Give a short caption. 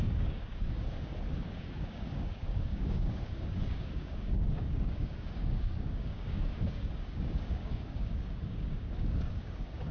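Wind buffeting the microphone: a gusty low rumble that rises and falls throughout.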